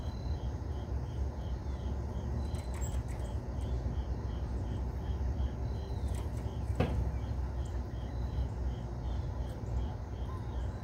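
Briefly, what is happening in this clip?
Insects chirping in an even, repeating pulse, over a low steady outdoor rumble. There are a few sharp clicks.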